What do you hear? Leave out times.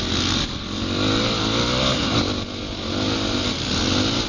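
Off-road motorcycle engine running hard under constantly changing throttle, its pitch rising and falling, with strong wind rush on the microphone.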